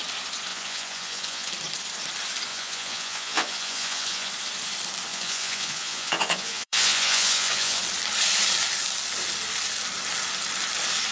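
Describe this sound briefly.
Hot oil in a steel karahi sizzling steadily as ginger paste and onions fry and are stirred with a wooden spatula, with a few sharp knocks of the spatula against the pan.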